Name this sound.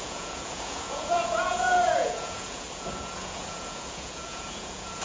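construction machinery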